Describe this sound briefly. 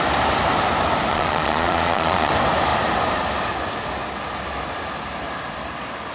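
Freight train passing at speed on the main line.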